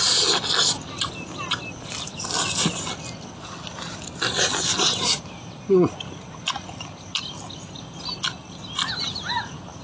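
Close-up chewing of grilled meat, with wet mouth clicks and smacks. There are short rustling bursts near the start and about four and a half seconds in, and a brief falling 'mm' from the eater about five and a half seconds in.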